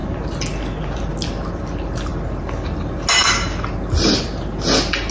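Chopsticks and a spoon tapping small ceramic rice bowls: one sharp clink about three seconds in, then a couple of softer taps.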